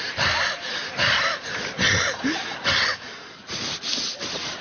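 A man breathing hard, short noisy breaths about twice a second, like panting after exertion.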